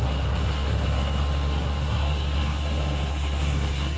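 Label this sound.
sawmill engine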